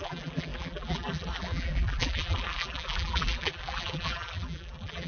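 Large spotted seatrout thrashing and splashing at the water's surface as it is scooped into a landing net, with wind buffeting the microphone.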